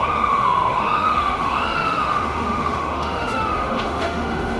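Police car siren starting up with a quick rise in pitch, then wailing in slow rises and falls, over crowd and street noise.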